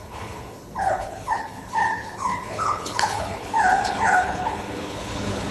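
Young puppy whimpering: about eight short, high squeals in quick succession, each dropping slightly in pitch at its end.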